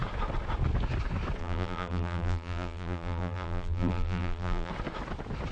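Wind buffeting the microphone of a camera carried by a runner, a loud, steady low rumble.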